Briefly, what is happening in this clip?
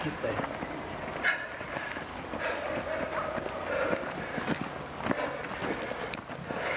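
Indistinct voices of spectators and competitors talking and calling out in short bursts, with nothing clear enough to make out as words.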